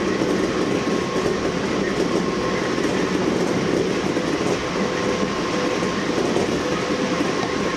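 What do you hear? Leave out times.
Kintetsu electric train running at speed, heard from inside the front car: a steady rumble of wheels on rail with a few clicks as the wheels cross rail joints.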